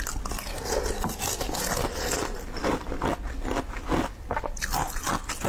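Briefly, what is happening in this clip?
Close-up crunching and chewing of ice, bitten in quick, irregular crunches.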